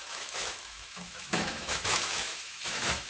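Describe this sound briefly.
Corn tortillas sizzling in hot pork lard in a skillet, a steady hiss with irregular crackles, as they crisp into tostadas.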